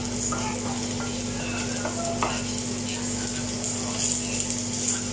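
Cooked rice sizzling in a nonstick frying pan while a wooden spatula presses it down and scrapes it flat, shaping it into a crust for scorched rice. A steady low hum runs underneath.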